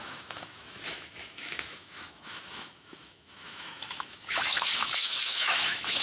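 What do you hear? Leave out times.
A large burbot flopping on wet ice, its body slapping and splashing in the meltwater.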